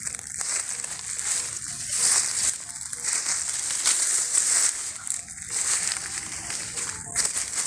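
Footsteps crunching and rustling through a thick layer of dry bamboo leaves, in uneven steps.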